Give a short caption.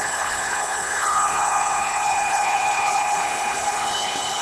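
Handheld router running at full speed as it is pushed along the jig, cutting a flute into a turned wooden pedestal, with a steady high whine over the noise of the cut.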